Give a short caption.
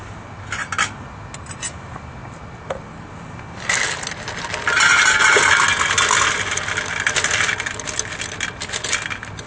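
Small pieces of wood fuel poured into a metal can wood gas stove, rattling and clinking against the metal.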